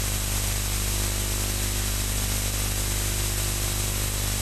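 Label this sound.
electrical hum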